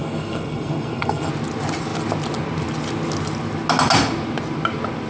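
Wooden spatula stirring in a pot of frying garlic, with a quick clatter of knocks against the pot about three and a half seconds in and a few lighter taps, over a low steady hum.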